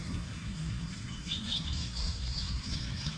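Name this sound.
bird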